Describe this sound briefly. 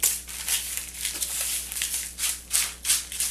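Silicone spatula scraping and tossing dry breadcrumbs and grated Parmesan on a paper plate: irregular light scratchy rustling and clicks, over a steady low hum.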